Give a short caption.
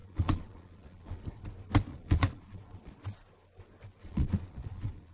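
Computer keyboard being typed on: irregular bursts of key clicks, over a low steady hum.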